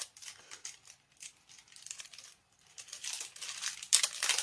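Crinkly packaging around a lipstick being crinkled and torn open by hand: a quick run of crackles, loudest about three and a half seconds in.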